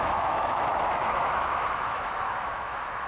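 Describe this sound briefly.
A passing road vehicle.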